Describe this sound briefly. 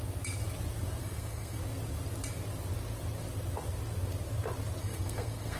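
Onions frying gently in oil in a nonstick pot as ground masala powders go in and a wooden spatula stirs them, with a few light knocks and scrapes against the pot. A steady low hum runs underneath.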